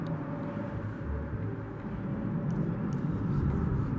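Steady low rumble of road traffic on the highway bridge overhead.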